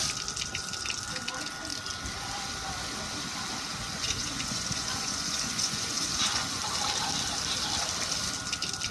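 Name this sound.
water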